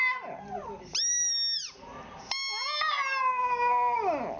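Shih Tzu howling in a run of high-pitched, wavering notes, some held and one sliding down in pitch near the end.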